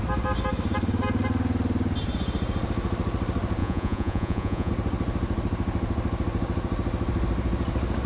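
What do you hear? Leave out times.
Steady motor vehicle engine and road noise.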